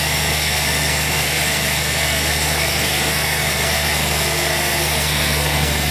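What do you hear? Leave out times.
Band sawmill running, its blade sawing lengthwise through a large teak log, with steady motor hum and cutting noise.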